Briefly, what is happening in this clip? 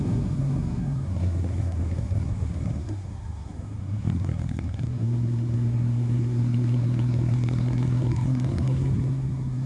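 Kawasaki W800's air-cooled parallel-twin engine running through its stock exhaust under way.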